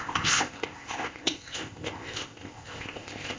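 A person biting into and chewing crispy breaded chicken close to the microphone: a string of irregular crunches of the crisp coating.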